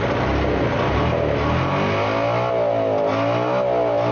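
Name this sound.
scooter engine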